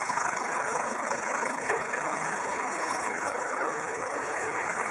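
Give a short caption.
Diesel engine of a Manitou rough-terrain forklift idling steadily.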